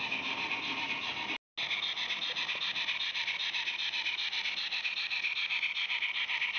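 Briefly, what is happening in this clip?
Roco H0-scale model steam locomotive's sound decoder playing continuous steam chuffing through its small onboard speaker as the model runs, a thin high-pitched rushing sound.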